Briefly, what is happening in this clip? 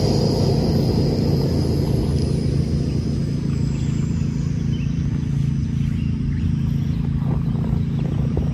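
Portable gas camping stove burning under an aluminium kettle of water coming to the boil.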